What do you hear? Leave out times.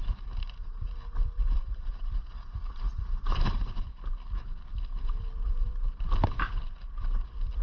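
iScooter E9D electric scooter riding along: heavy wind rumble on the microphone under a steady whine.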